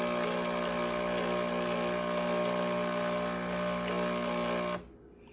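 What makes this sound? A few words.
coffee machine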